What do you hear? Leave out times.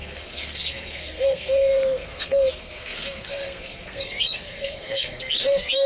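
Several birds calling.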